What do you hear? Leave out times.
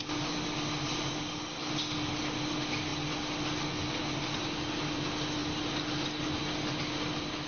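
Factory machinery running with a steady hum and a few sharp metallic clicks.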